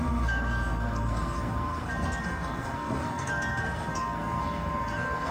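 Wind chimes ringing softly: clear single notes struck one after another every second or so, each left to ring on and overlap the next.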